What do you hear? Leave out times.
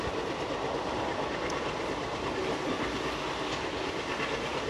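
ICF passenger coach running at speed on the rails: a steady rumble of wheels on track with the clickety-clack of rail joints, and a few sharper knocks scattered through.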